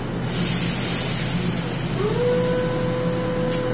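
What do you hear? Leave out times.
Door-closing warning tone of an NC-82 metro train, distorted.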